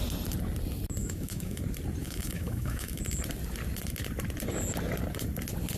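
Small open fire of dry straw and twigs crackling, with many irregular sharp pops.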